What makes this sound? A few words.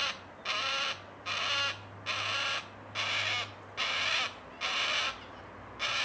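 cockatoo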